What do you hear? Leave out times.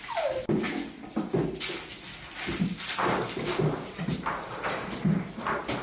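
A litter of young puppies, about five and a half weeks old, whimpering and yipping in many short calls, over the scuffle of paws and toys as they play.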